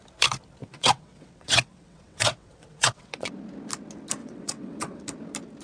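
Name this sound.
slime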